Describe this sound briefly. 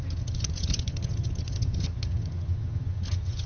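Small metal-and-bead trinkets jingling and clicking close against a microphone in dense, crisp bursts.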